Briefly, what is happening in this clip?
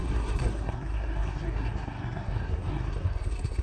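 Motorcycle engine running as the bike rides along a rough dirt track, with a heavy low rumble.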